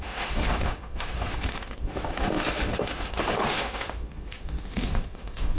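Crinkling and rustling of things being rummaged through by hand, in irregular bursts with a few sharp knocks, while searching for a handheld fan.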